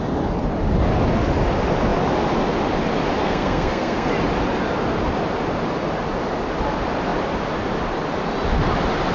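Sea surf breaking and washing up a sandy beach in a steady rush, with wind buffeting the microphone in a low rumble.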